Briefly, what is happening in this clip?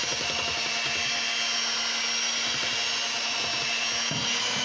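Electric hand mixer running steadily at one speed, its beaters whipping thick pound cake batter in a stainless steel bowl, with a constant motor whine and hum.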